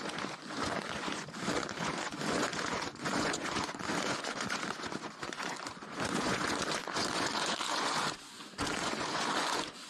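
Baking paper and the nylon tarp beneath it crinkling and rustling as a small household iron is pushed back and forth over them, pressing hot-melt seam-sealing tape onto a seam. The rustling swells for a couple of seconds past the middle, then drops briefly near the end.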